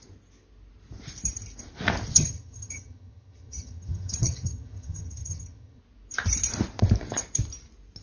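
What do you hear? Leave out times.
A small dog rolling and pawing about on a ribbed fabric blanket.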